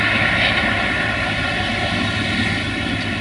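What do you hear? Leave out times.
Distant diesel-hydraulic shunting locomotive (LDH1250) with its engine running.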